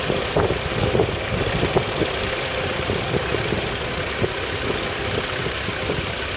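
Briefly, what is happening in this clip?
1957 Nuffield Universal DM4's 3.1-litre four-cylinder diesel engine running steadily under load while the tractor pulls a two-furrow mounted plough through the soil, with scattered clicks and rattles over the engine.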